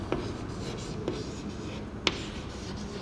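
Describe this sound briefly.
Chalk writing on a blackboard: scratchy strokes with a few sharp taps of the chalk.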